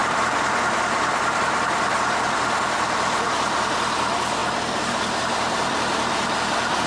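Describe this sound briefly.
A dump truck's engine idling steadily under the chatter of a crowd.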